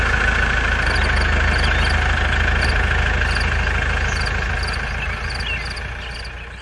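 An engine idling steadily, dying away near the end.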